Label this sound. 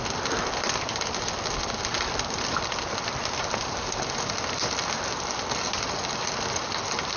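campfire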